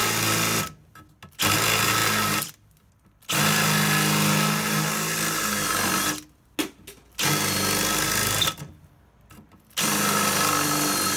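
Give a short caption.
Electric drill boring through the Xiaomi M365 scooter's aluminium deck with a larger bit, enlarging a hole for a wiring grommet.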